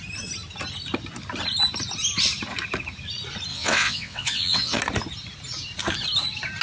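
Scattered clicks and knocks of equipment being handled on a tiled roof, the sharpest about three and a half seconds in and near the end, with birds chirping in the background.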